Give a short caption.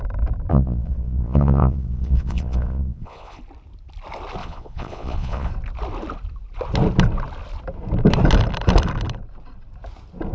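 Canoe coming in against a rocky shoreline: a series of loud, irregular scrapes, knocks and splashes as the hull grinds over the rocks.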